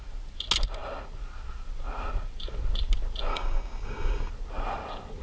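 A person breathing hard and fast, close to the microphone. There is one sharp crack about half a second in.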